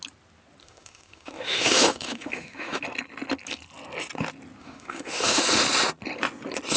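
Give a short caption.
Close-miked eating of jjajangmyeon noodles with crunchy green onion kimchi.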